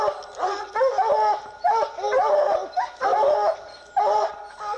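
A pack of Treeing Walker hounds baying together at the base of a tree, several dogs overlapping in repeated bursts about once a second: barking treed on a mountain lion.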